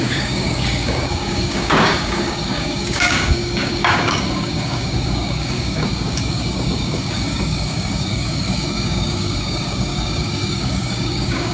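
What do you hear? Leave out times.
Steady hum of operating-room equipment.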